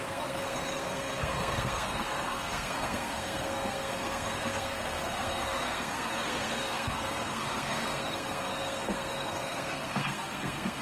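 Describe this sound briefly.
Steady whoosh of a vacuum cleaner running in the background.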